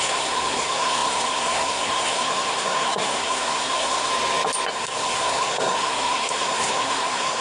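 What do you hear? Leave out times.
Steady whirring hum with a constant high tone, over which come scattered clicks and knocks as a bicycle fork and handlebar are handled and wiped with a shop towel.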